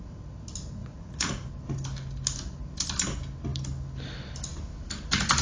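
Computer keyboard keys tapped now and then, with a quick run of keystrokes near the end, over a faint steady hum.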